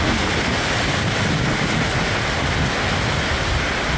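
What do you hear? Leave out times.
Summer thunderstorm: heavy rain falling steadily.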